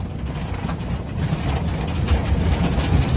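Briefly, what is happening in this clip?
Inside a vehicle's cabin as it drives over a rough dirt road: a steady low engine and road rumble, with the body knocking and jolting over bumps.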